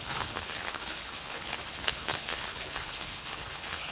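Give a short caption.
Rain falling on wet street pavement: a steady patter with a few sharper drips here and there.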